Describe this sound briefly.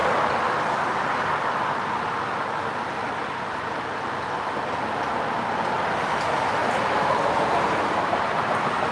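Road traffic on the street below.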